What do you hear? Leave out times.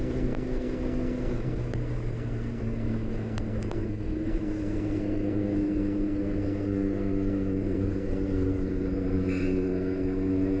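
Turbocharged Suzuki Hayabusa's inline-four engine running while riding.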